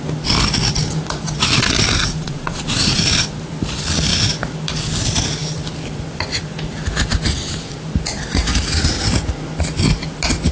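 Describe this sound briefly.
A thin metal tool scraping and crushing pressed powder highlighter in its compact, making irregular gritty scrapes with sharp clicks.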